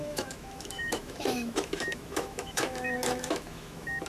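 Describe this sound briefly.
Small plastic clicks and knocks as Playmobil toy pieces are handled.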